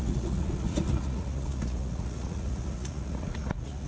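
Steady low rumble inside a Dubai Metro train carriage standing at a platform, with a few faint clicks near the end.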